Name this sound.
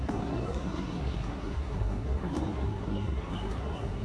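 ambient noise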